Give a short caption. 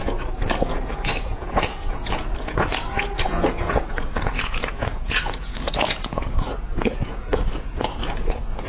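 A person biting and chewing sesame-crusted pastry close to a clip-on microphone: a continuous, irregular run of sharp crunching clicks with wet chewing between them.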